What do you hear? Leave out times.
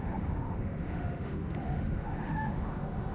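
A flock of waterfowl calling, many short calls overlapping and repeating, over a low steady rumble.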